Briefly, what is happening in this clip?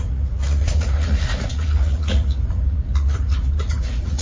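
A small glass jar of dog treats being handled and opened: scattered clinks, clicks and rattles of the lid and contents.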